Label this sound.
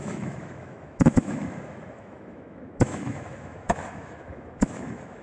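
fireworks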